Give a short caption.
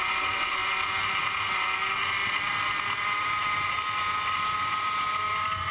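100cc two-stroke kart engine running at racing revs, heard close up from on board the kart.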